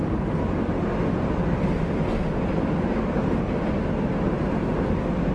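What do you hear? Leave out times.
Volvo B7TL double-decker bus heard from inside the lower deck while under way: its diesel engine, the loud cooling fan and road noise make a steady loud drone with a low rumble and a steady whine. Now and then there are sharp rattles and knocks from the body and fittings.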